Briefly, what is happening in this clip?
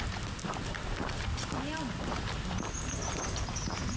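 Steady footsteps of people walking with a dog on a paved road and gravel, with faint talking underneath.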